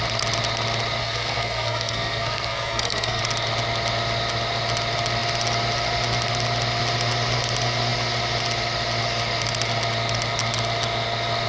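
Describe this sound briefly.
Suzuki GSX-R750 K5's inline-four engine running steadily as the motorcycle cruises along, its note holding an almost constant pitch.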